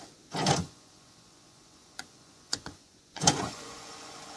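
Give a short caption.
Plastic front-panel buttons of a JVC KS-FX630R car stereo head unit clicking under the fingers.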